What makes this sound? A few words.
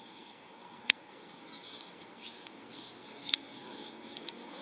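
birds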